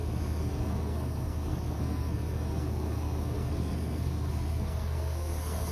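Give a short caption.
New Idea Uni-System 801 combine power unit running steadily under load while its unloading auger pours shelled corn into a gravity wagon.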